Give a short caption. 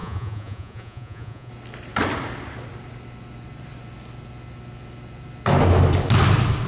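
A basketball bouncing on the gym floor, each thud echoing through the hall.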